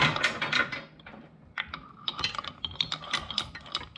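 Steel anchor chain clinking and rattling against itself and the windlass gypsy as it is lifted and fed over by hand. A dense run of link clicks in the first second, a short lull, then more clinking.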